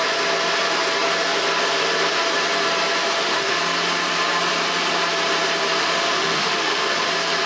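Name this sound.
blender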